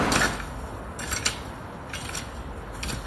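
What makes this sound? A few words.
rake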